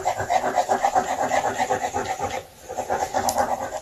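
Tip of a Fabri-Tac glue squeeze bottle dabbed and dragged across paper as glue is dotted on: a faint, quick, even run of soft ticks and scratches that pauses briefly a little past halfway.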